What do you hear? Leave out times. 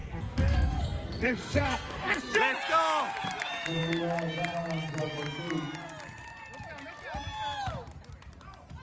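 A basketball bouncing on a gym's hardwood floor during play, with spectators shouting and clapping in a large echoing hall.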